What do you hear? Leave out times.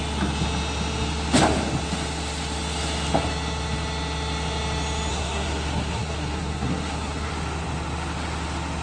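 LiuGong crawler excavator's diesel engine running steadily.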